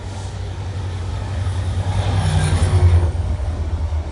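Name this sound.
freight train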